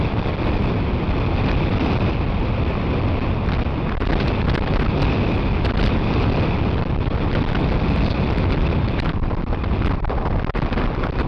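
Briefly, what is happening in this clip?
Wind buffeting the microphone of a camera on a road bicycle riding fast, a loud steady rush with a heavy low rumble.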